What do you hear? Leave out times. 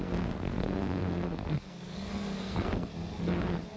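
Multirotor drone motors and propellers humming steadily, with wind rushing over the microphone.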